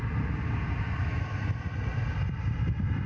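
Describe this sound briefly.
Diesel locomotive of the SM42 class running as it approaches with a train of wagons: a steady low engine rumble with a whine above it that shifts slightly in pitch.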